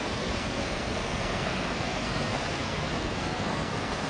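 Waterfall pouring: a steady, noisy rush of falling water.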